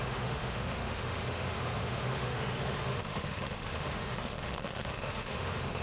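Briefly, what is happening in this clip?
Inside a car or truck driving on a snow-covered road: the engine's low, steady hum, which shifts up and down in pitch now and then, under a constant rush of tyre and road noise.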